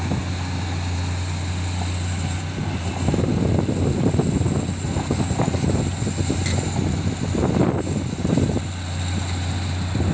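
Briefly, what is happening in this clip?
JCB tracked excavator's diesel engine running steadily while it loads crushed stone into a dump truck.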